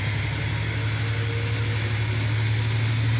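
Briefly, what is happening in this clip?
Diesel engine of a passenger train heard from inside the carriage, working steadily under power as the train gathers speed, with a steady high whine above the engine note.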